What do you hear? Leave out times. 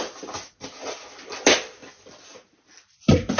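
Small cardboard box being worked open by hand: scattered crackles and scrapes of cardboard and tape with three sharp snaps.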